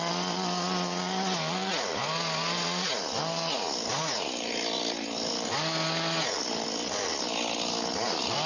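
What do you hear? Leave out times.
Stihl petrol chainsaw carving into a birch block. The engine pitch drops and climbs back again and again as the throttle is worked and the chain bites into the wood and frees.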